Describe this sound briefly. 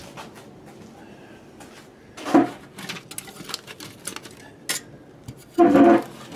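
Handling noise: scattered clicks and light clattering of objects and the camera being moved about on a workbench.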